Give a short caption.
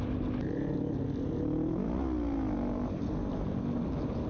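Quad bike engine running under way at close range, its revs rising and falling as the rider accelerates and eases off, with a couple of quick dips and climbs in pitch.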